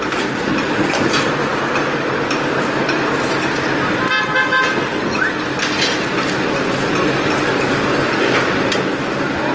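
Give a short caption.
Construction site din: steady noise of machinery and traffic.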